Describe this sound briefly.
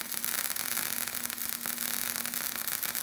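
Welding arc of an old Elektra Beckum MIG welder burning self-shielded flux-cored wire without shielding gas.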